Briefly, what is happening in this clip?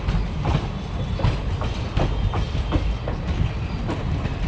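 Express passenger train coaches rolling past, wheels clattering over rail joints in a steady, loud rumble of rapid clicks.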